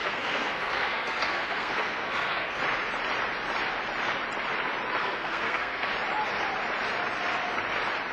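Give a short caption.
Audience applauding.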